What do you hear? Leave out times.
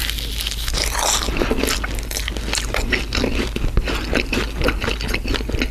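Biting and chewing McDonald's donut sticks, close to the microphone, a run of small clicks broken by a few sharp, louder bites at irregular moments.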